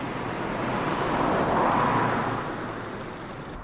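A rush of road traffic noise that swells to a peak about two seconds in and then fades away, like a car going by, dropping off just before the end.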